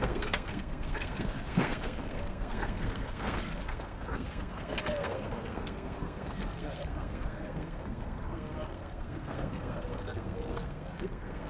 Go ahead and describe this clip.
Soundscapes > Urban
River Pier
the sound of a moving pier caused by the passage of a small boat. Recorded with a Zoom H1essential.
field-recording, wood, waves, pier, trickle, splash, relaxing, nature, ambient